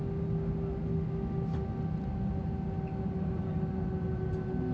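Cabin noise inside a jet airliner taxiing after landing: the steady hum of the engines at idle over a low rumble, with several constant tones held throughout.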